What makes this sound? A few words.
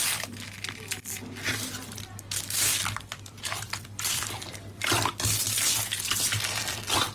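slime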